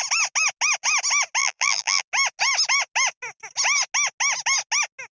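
A rail's squeaky call: a fast series of short notes, about four a second, each rising and falling in pitch, breaking off into a few weaker notes near the end. It is a lure call for rice-field rails (tikusan).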